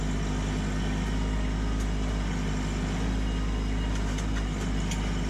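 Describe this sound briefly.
Kubota LX2610 compact tractor's three-cylinder diesel engine running steadily while the front loader's root rake grapple digs at and lifts a granite boulder.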